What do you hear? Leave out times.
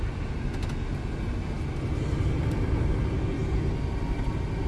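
Scania truck running downhill, heard inside the cab: a steady diesel engine and road rumble with a faint whine that drifts in pitch, and a few brief clicks.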